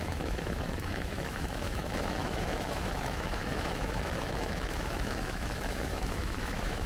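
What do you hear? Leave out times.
Heavy rain falling on an umbrella held overhead and on the street, a steady, even noise.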